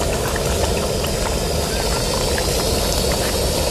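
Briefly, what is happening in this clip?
Whole chicken deep-frying in hot oil in an iron wok: a steady sizzle and bubbling with faint scattered pops, over a low steady rumble.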